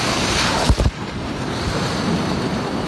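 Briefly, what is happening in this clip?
Sea waves breaking and washing close around the microphone in shallow surf, with wind on the microphone.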